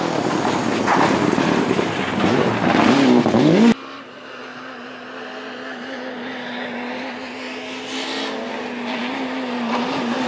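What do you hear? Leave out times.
Two rally cars passing in turn on a stage, engines revving hard as they approach.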